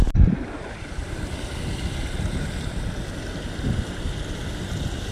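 Steady rush of water spilling over a small concrete canal spillway, with wind buffeting the microphone, loudest in a short gust just after the start.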